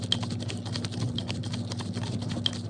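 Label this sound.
screwdriver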